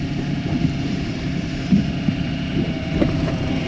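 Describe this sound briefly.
Boat engine running steadily with a low hum.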